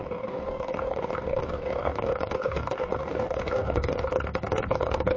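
A loudspeaker sounding a steady mid-pitched tone over a low hum, while wooden mallets resting on its cone rattle against it in rapid, irregular clicks.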